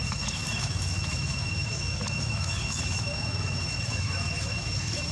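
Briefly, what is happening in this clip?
A macaque biting and tearing at the fibrous husk of a green coconut: scattered short crunching clicks. Behind them run a steady high-pitched whine and a low hum.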